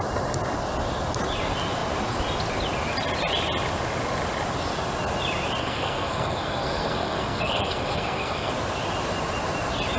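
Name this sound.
birds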